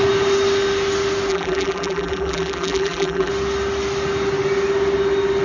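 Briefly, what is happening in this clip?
A 350 hot-melt glue wall-panel wrapping machine running: a steady mechanical drone with one held tone over an even rushing noise.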